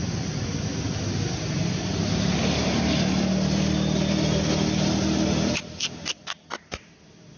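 A motor vehicle engine running nearby, growing louder and then cutting off abruptly about five and a half seconds in, followed by a quick run of six sharp clicks.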